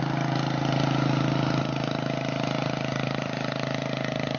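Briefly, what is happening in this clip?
Racing lawn tractor's engine running steadily on a dirt track.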